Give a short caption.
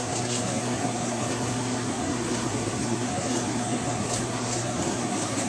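Steady mechanical hum of kitchen equipment, with a few faint ticks and scrapes of a knife cutting along a flounder's bones.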